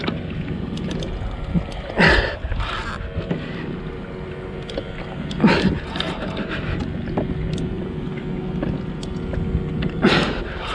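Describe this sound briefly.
Large spinning reel being cranked in spells against the pull of a hooked yellowfin tuna, with water lapping against a plastic kayak.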